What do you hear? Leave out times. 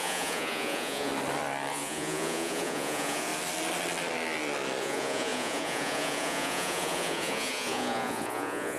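Four-stroke 150 cc underbone racing motorcycles running hard around the circuit and passing one after another, their engine pitch repeatedly climbing and dropping as they accelerate and slow for the corners. Often several engines are heard at once, overlapping.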